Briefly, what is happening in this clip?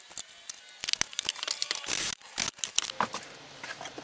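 Hand-work noises at a woodworking bench: scattered sharp clicks and short scraping, rustling sounds in a few brief clusters, with no power tool running.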